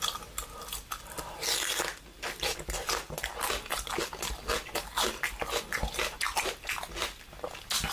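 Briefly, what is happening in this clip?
Close-miked eating of spicy braised seafood: wet, chewy mouth sounds from octopus, broken by many short crunches from biting into a fresh green chili pepper.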